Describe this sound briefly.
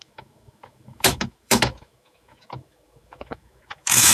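Mechanical noises from a portable typewriter's carriage and platen being worked.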